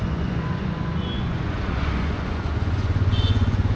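Road traffic passing close by: motorcycles, scooters and trucks running past with a steady engine rumble that swells about three seconds in.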